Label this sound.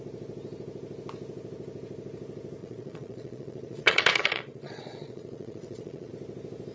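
wooden blocks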